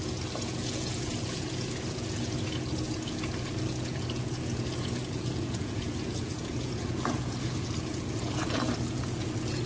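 Leftover ghee sizzling softly in a nonstick wok as fried chicken fillets are lifted out with metal tongs, over a low steady hum. Two light clicks of the tongs come a little past halfway and near the end.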